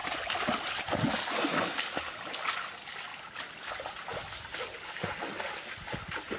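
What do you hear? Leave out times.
Splashing footsteps of a person wading through a shallow, rocky stream, each step kicking up water, over the trickle of the stream running among the stones.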